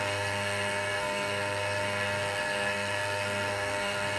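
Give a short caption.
Cordless electric hair trimmer running steadily: a continuous, even electric buzz with no change in pitch or level.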